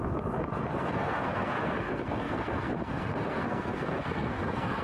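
EP09 electric locomotive and its passenger coaches passing at speed: a steady rolling rush of wheels on rail that grows fuller as the coaches go by and eases near the end, with wind buffeting the microphone.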